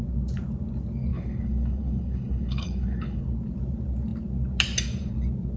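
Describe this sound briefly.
Metal spoon scraping and clinking against a ceramic bowl during eating, with soft chewing.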